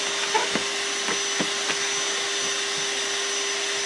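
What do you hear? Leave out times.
Ryobi 18V One+ cordless shop vac running steadily as it vacuums dry leaves off boat carpet. It makes a constant whine over a rush of air.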